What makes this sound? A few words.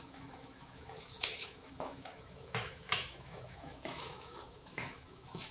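spatula and pan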